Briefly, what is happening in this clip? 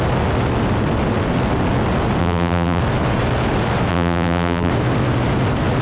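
Single-engine propeller plane's engine and propeller running, heard with heavy wind rush on a camera mounted on the engine cowling. The roar is loud and steady throughout the aerobatic manoeuvres, with a strong low hum underneath.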